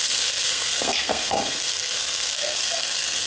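Ground chana dal paste sizzling steadily as it fries in hot ghee in a metal pot, with two sharp knocks against the pot about a second in.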